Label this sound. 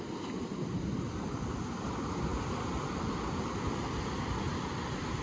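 ocean waves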